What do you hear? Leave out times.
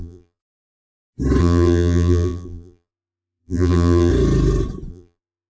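Alligator bellowing.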